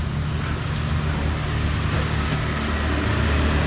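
Steady low mechanical hum, like a motor running, growing slightly louder toward the end, with a faint click about a second in.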